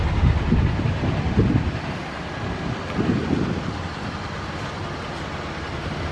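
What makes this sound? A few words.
truck engine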